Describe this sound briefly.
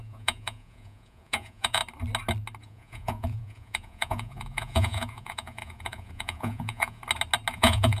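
Clicks, knocks and rattles of seat fittings and gear inside a stationary Ferrari 458 Challenge's cabin as the occupants unbuckle and climb out.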